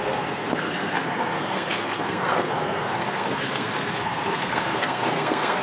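Steady, high-pitched drone of insects over a soft outdoor hiss, with a single sharp click about half a second in.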